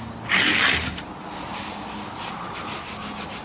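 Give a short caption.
A cloth rubs metal polish over a tarnished brass door handle and backplate in steady back-and-forth strokes. The scrubbing is faint.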